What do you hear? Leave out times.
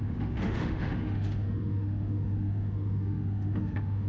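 Caterpillar excavator's diesel engine running steadily under load, heard from inside the cab, with a whine from the hydraulics that shifts in pitch as the boom and bucket move.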